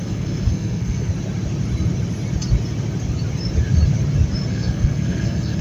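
Steady low rumble of a fully loaded semi-truck cruising at highway speed, engine and road noise together, with a couple of faint clicks.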